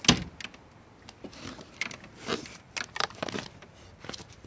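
A sharp click near the start, then a run of short crunches and scuffs as a foot presses into fresh snow on a wooden step.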